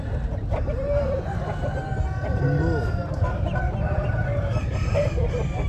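Several gamecock roosters crowing over one another, long drawn-out calls at different pitches overlapping, over a steady background of crowd chatter.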